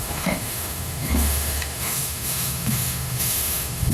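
T-bone steak sizzling on the grate of a charcoal kamado grill: a steady crackling hiss that swells and fades, with a few faint clicks.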